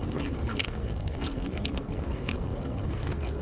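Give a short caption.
Close-mic'd eating of grilled catfish by hand: many short wet clicks of chewing and lip-smacking over a steady low rumble.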